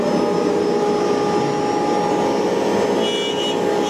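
ShopBot CNC router's spindle running at steady speed together with its dust-collection vacuum: a steady whine over a rushing noise. A brief higher whistle comes about three seconds in.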